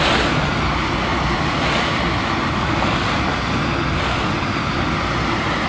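Steady sea-and-wind noise on open water, an even rush with a low rumble underneath.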